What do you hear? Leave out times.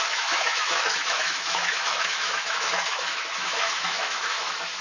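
Water pouring in a steady gush from a plastic jerrycan and splashing into a large water drum that already holds some water.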